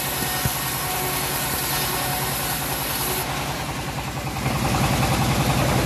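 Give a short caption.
Home-assembled band saw mill running steadily with an engine-like hum, its blade sawing lengthwise through a teak board with a high hiss.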